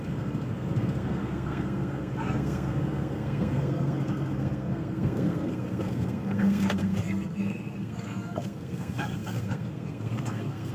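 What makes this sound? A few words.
car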